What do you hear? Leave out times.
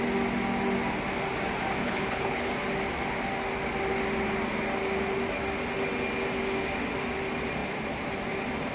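Renfe CAF variable-gauge electric multiple unit pulling away, its traction motors and inverters humming with a few steady tones that come and go as the cars roll past.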